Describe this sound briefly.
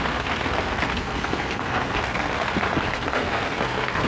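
Steady patter of rain on a tarp shelter, a dense hiss of tiny taps.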